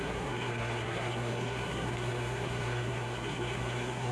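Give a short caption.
Scag Cheetah 52 zero-turn mower's engine running steadily, a loud low hum that holds an even pace throughout.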